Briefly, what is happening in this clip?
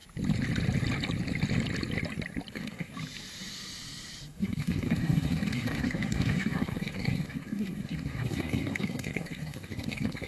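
Scuba regulator breathing underwater.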